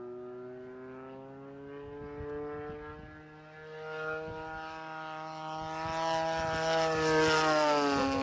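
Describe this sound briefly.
Single-cylinder two-stroke petrol engine (DLE 30cc) of a radio-controlled Focke-Wulf Fw 190A model in flight, propeller buzzing. Its pitch rises and falls with throttle and as the plane passes.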